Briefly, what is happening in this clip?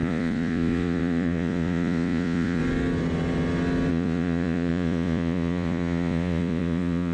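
Sport motorcycle engine at track speed, heard from on the bike.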